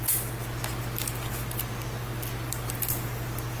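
Clear adhesive tape handled and torn from a roll: a few short crackles, the sharpest about a third of a second in, over a steady low hum.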